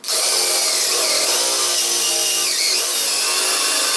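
Cordless drill starting up about a quarter second in and running steadily as its bit bores the hole for a threaded insert into a softwood board, with a brief dip in pitch near the three-second mark, stopping just before the end.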